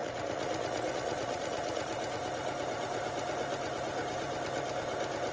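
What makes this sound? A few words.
sewing machine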